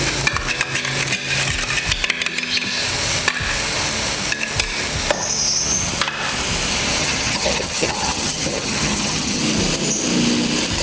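Noodles stir-frying in a wok: a steady sizzle with repeated scraping and clattering of a metal spatula stirring and tossing them.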